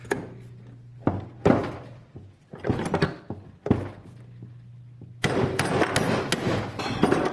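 Sharp knocks and metallic clatter of a hand tool working the bolts on a Maico 500 engine crankcase, as the last case bolt is taken out before splitting the case. Single knocks come every second or so, then about five seconds in comes a two-second stretch of dense rattling and scraping.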